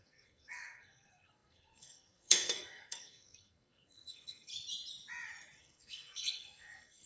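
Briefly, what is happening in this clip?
Small steel trowel scraping over fresh cement plaster on brick, with about four sharp clinks as it knocks against the masonry. Short bird chirps come and go behind it.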